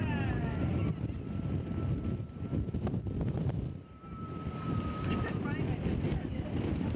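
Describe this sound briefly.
Wind buffeting a camcorder microphone in a steady low rumble.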